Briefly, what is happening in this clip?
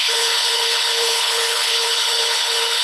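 Blast-cabinet sandblasting gun spraying abrasive grit onto a rusty cast iron skillet, stripping it to bare metal.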